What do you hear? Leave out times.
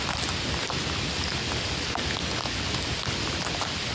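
Red-breasted parakeets pecking and picking at soil and rotten wood: faint, scattered small clicks and scratches.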